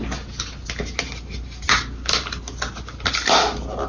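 Small clicks and taps from makeup items being handled while powder is applied, the sharpest tap about three seconds in.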